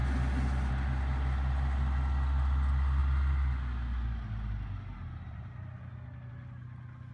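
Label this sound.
wheel loader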